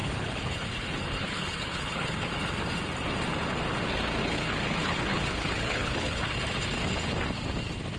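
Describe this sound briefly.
Racing kart engine running hard and steadily under load, heard from on board the kart.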